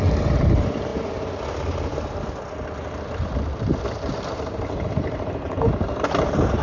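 Harley-Davidson V-twin motorcycle engine running as the bike rides away, fading to a faint low rumble after about a second.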